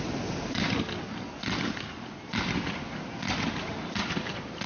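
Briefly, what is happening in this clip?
Aerial fireworks display.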